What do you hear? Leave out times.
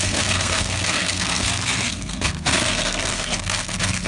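Tissue paper crinkling and rustling as it is unwrapped by hand from a small figure.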